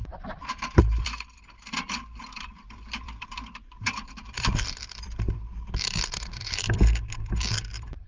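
DShK 12.7 mm heavy machine gun being reloaded: irregular metallic clanking, clicking and scraping of the ammunition belt and gun parts being handled, with one heavy thump about half a second in.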